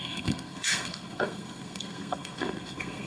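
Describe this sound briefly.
Aluminium Coca-Cola cans being opened: sharp snaps of the pull tabs.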